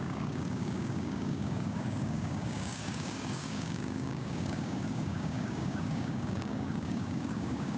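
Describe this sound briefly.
Many large cruiser motorcycles riding past in a slow parade, their engines making a continuous, overlapping low rumble.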